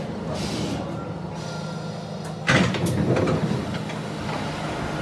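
Inside a subway car: the train runs with a steady low rumble and hum. About two and a half seconds in, a sudden loud burst of noise cuts in as the running hum stops, with a few more clatters just after. Then only a steady air hiss remains.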